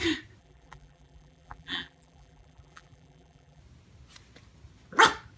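Puppy barking in three short barks, the last one near the end the loudest.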